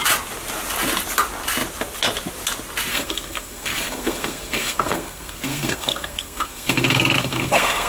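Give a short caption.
Scattered clicks, taps and knocks of plastic and metal parts as a submersible sump pump is handled and put back together by hand.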